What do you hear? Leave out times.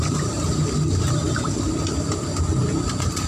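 Steady hissing outdoor background with a faint constant high whine and a few faint clicks.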